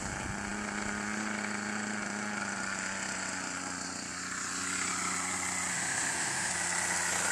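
Small model airplane engine idling on the ground. Its pitch drops sharply right at the start as it is throttled back from a rev, then it holds a steady idle.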